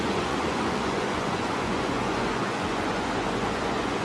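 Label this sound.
creek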